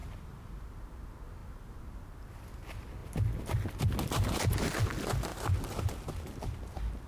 Sound effects > Human sounds and actions
walking run
Running in the forest
fast, forest, running, walk, walking